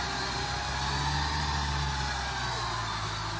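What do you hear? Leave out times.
Engine of a small tracked rice-hauling carrier running steadily under load, carrying a full stack of rice sacks.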